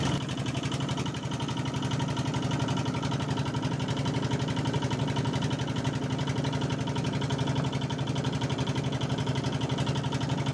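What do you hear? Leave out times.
A boat's engine running steadily at an even speed.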